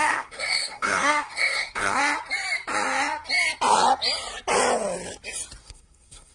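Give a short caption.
Donkey braying.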